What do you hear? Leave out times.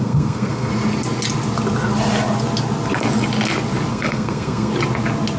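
Tiny metal fork and knife clicking and scraping faintly on a small ceramic plate as miniature food is cut and picked up.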